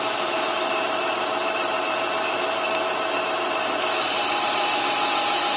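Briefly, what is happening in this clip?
Metal lathe running steadily, its drive giving a whine of several steady tones, while the cutting tool takes light passes of about five thousandths across a spinning metal wheel to turn its crown.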